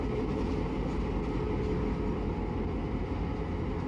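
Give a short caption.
EMD G26CW diesel-electric locomotive running under power as it hauls a train of tank wagons past, its 16-cylinder two-stroke engine giving a steady low hum.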